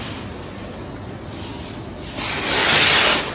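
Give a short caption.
Tape-wrapped cardboard parcels being handled and shifted on a tiled floor: rubbing and scraping in several bursts.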